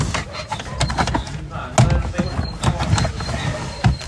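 Plastic center-console side trim panel being pried off: small clicks and plastic rubbing, with one sharp snap about halfway through as a retaining clip lets go.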